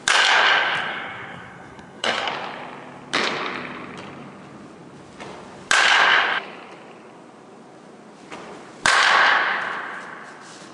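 Softball bat hitting pitched balls: five sharp cracks, each trailing a long echo through the large indoor hall.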